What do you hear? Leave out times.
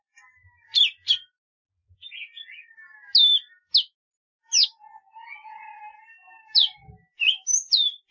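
Golden-fronted leafbird singing: a fast, varied run of sharp whistled notes and chirps, many sweeping quickly down in pitch, with short gaps between phrases.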